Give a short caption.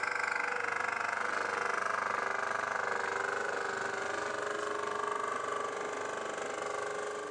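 Keiser KT17999 crack-injection pump running steadily under load, pushing oil through a packer into a concrete floor crack, its steady hum shifting in pitch a few times.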